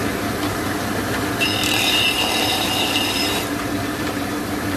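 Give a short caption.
Large abrasive disc sander running steadily.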